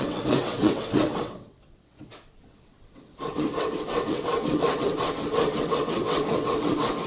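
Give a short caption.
Ryoba Japanese pull saw cross-cutting a pine bench leg to length, in a steady run of fast, even strokes.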